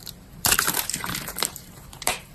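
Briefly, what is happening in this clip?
A knife blade cutting and crumbling the small cubes carved into a bar of soap.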